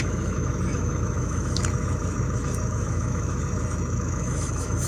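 Steady low background rumble, with a faint click near the start and another about two seconds in.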